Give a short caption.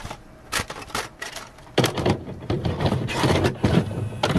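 A video cassette recorder's tape mechanism clicking and clunking as a cassette is loaded and set to play, in irregular knocks over a low rumble.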